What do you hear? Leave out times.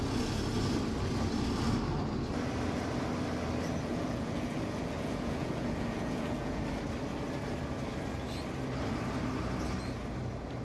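MSRTC state transport bus's diesel engine running steadily as the bus pulls away and drives through town, heard from inside the cab.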